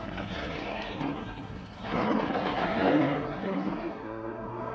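Race car engine revving and accelerating. It swells to its loudest about two seconds in, then its pitch climbs again near the end.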